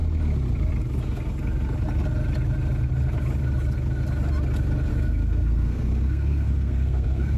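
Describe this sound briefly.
Hyundai H100 motorhome under way on the road: a steady low engine and road rumble.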